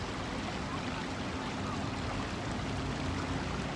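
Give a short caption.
Shallow creek water running steadily over a rocky riffle, with a low rumble underneath.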